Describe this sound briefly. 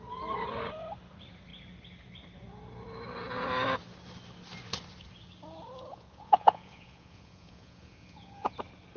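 Chickens clucking and calling on and off.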